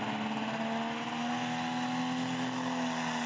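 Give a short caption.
Diesel pickup trucks in a 3.0 diesel truck-pulling class.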